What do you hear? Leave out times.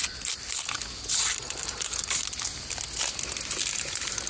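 Wrappers of Mentos mint rolls crinkling and tearing as they are slit open with a knife.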